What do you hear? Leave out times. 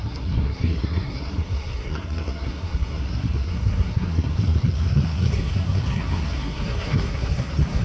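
Bulleid light pacific steam locomotive 34070 approaching and passing with its train of coaches, heard through heavy wind buffeting on the microphone.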